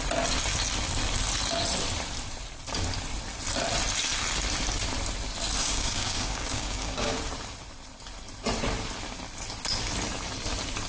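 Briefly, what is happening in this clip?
Banana-and-wheat-flour batter buns sizzling and crackling as they deep-fry in hot oil, with a wire skimmer stirring and turning them as they fry to golden brown.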